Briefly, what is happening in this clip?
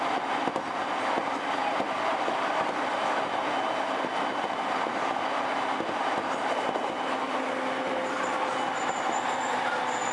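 Running noise of a JR E231 series electric commuter train at speed, heard from inside the car: a steady rumble of wheels on the track.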